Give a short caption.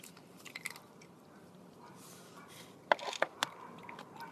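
A cat chewing and crunching food right at the microphone, in scattered clicks.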